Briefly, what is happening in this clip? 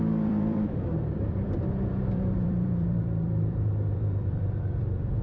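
LS2 V8 in a Mazda MX-5 NB race car, revving hard with tyre noise as it slides through a corner.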